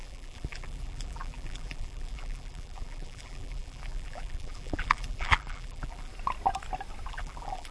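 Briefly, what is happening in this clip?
Muffled underwater sound picked up by a GoPro HERO3 in its waterproof housing: a low rumble with scattered faint clicks and a louder bubbling stretch late on.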